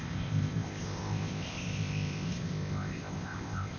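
City traffic ambience: a steady low rumble of road traffic, with indistinct voices mixed in.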